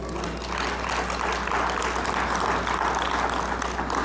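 Congregation applauding: many hands clapping, swelling over the first second and then holding steady.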